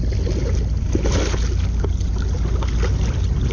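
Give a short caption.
Steady low rumble of wind buffeting the microphone.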